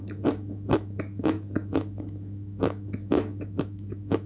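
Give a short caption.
Close crunching of a chunk of 'Belaya Gora' edible chalk being bitten and chewed.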